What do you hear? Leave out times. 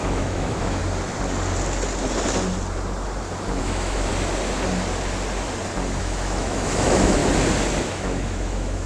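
Ocean surf breaking and washing up the beach in steady waves.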